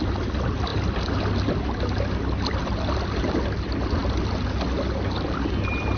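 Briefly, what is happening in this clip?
Water lapping and splashing against a small fishing boat's hull on choppy water, with a steady low rumble of wind on the microphone.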